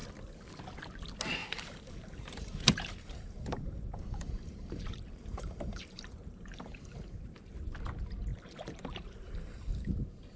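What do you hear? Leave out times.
A kayak on the water: a steady low rumble of water and wind noise, with many small knocks and clicks scattered throughout.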